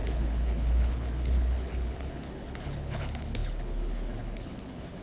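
Pen scratching faintly on paper while drawing a straight line and an arrowhead, with a few light ticks as the pen touches down and lifts.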